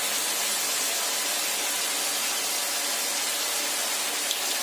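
Chicken pieces and sliced onions sizzling steadily in hot oil in a steel kadai.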